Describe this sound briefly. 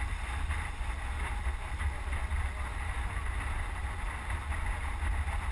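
Rushing wind buffeting a helmet-mounted GoPro HD Hero camera while riding a road bike, with a constant low rumble and a hiss of wind and road noise.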